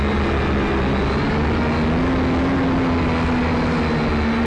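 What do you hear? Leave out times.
Knocks and clicks of handling.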